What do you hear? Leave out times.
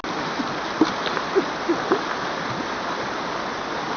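Shallow river rushing over rocks in rapids, a steady, even noise of running water that jumps in level at several points.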